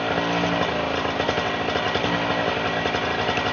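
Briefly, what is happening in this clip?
Paramotor engine idling steadily, its pitch and level holding even.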